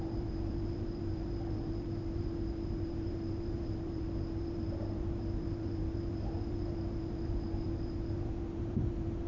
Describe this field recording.
Noche en La Pobla Llarga acompañada del sonido de un grillo. Los cantos de los grillos solo los hacen los machos y los producen frotando sus élitros (alas anteriores), por su sonido creo que es un grillo campestre [Gryllus Campestris]. Se capta también el sonido de un murciélago a partir del minuto 1:34 aproximadamente. También se escucha a un perrillo en una terraza que mueve algunos objetos que reverberan un poco en las paredes. Y como buena noche calurosa de verano... también se escuchan las tecnologías humanas; algún coche pasar y el motor de un aire acondicionado. Animales nocturnos en un paisaje sonoro de pueblecito humano.